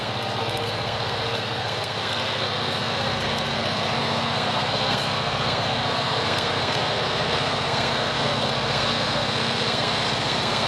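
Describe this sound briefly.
A GM-licensed diesel-electric locomotive's engine running under load.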